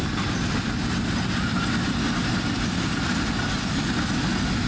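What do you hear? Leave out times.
A freight train passes close by.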